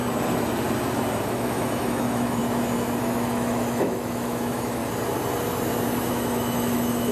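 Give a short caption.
Thermwood CNC router running under power: a loud, steady machine noise with a hum that breaks off and returns several times, and a few light knocks.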